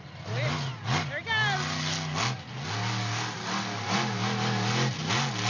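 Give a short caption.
Monster truck engine revving up and down over and over as the truck jumps and drives, with onlookers' voices and shouts over it.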